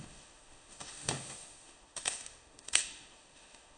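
Guitar hardshell case being handled: two dull knocks as it is set down, then two sharp clicks as its metal latches are snapped open.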